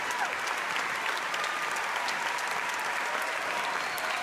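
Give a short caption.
A large audience applauding and cheering, with scattered calls and whoops above the clapping.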